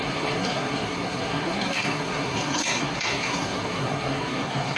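A few sharp metallic clicks and clinks of hand tools and steel parts being worked at the back of an engine block: one about two seconds in and two close together a second later, over a steady low hum.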